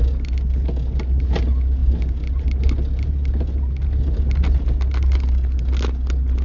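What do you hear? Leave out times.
Car driving slowly on an unpaved dirt road, heard from inside the cabin: a steady low rumble of engine and tyres, with scattered light clicks and knocks from the rough surface.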